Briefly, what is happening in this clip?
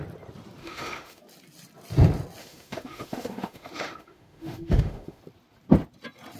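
Irregular knocks, thuds and clinks of objects being handled.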